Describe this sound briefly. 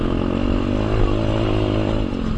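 Pit bike engine revving up and falling back again and again as it is ridden hard over a dirt track, with rattling from the bike and wind rumbling on the microphone.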